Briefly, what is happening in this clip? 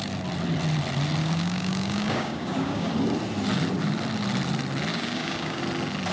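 Several eight-cylinder demolition derby car engines revving up and down, with a few sharp bangs from cars hitting each other.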